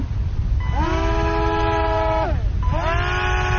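The air-propeller motors of a homemade RC airboat whine in throttle bursts: each time the pitch rises quickly as the propellers spin up, holds steady for a second or so, then falls as they are throttled off. One burst dies away just after the start, and two more follow.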